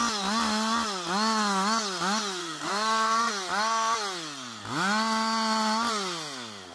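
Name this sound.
chainsaw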